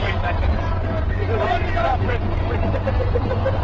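Steady low rumble of road and engine noise inside a moving van's cabin, with people's voices talking and shouting over it.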